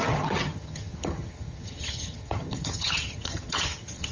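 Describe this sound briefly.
Soft clay and slime being squeezed and pressed by hand, giving a string of sticky, crackling clicks and snaps.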